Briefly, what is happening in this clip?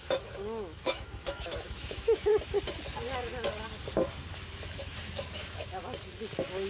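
A wooden spatula stirring and scraping a thick vegetable mash around a steel wok while it sizzles in oil over the fire, with many short scrapes and knocks against the metal.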